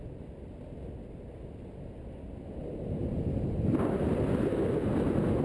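Wind rumbling and buffeting on an action camera's microphone during a paraglider flight, a low steady rush that grows louder about three and a half seconds in.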